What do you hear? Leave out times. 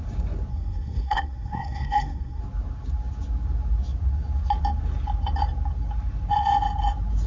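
Woven glass seed beads clicking and clinking against each other as a beaded form is turned and flexed in the hands.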